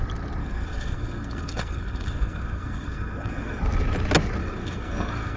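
Steady low rumble of wind and lapping water around a small fishing boat, broken by a few sharp knocks, the loudest a little over four seconds in.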